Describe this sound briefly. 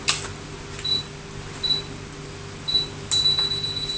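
Controls of a DSLR camera on a tripod clicking as it is adjusted, with three short high beeps.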